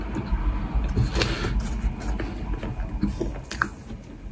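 A person chewing a mouthful of chips with the mouth closed, faint, with scattered soft clicks.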